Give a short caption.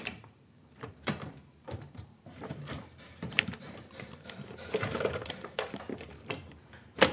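Irregular clicks, knocks and rattles of amplifier circuit boards and their wiring being handled and pulled out of a metal chassis.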